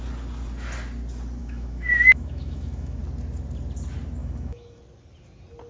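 Birds chirping over a steady low rumble, with one loud, short chirp a little under two seconds in. The rumble cuts off suddenly about four seconds in, leaving quieter scattered bird calls.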